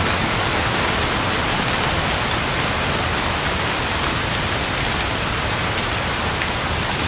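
A steady, even hiss like light rain, with scattered faint ticks and two sharper ticks near the end.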